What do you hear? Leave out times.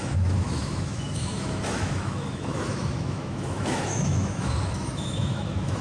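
Squash rally.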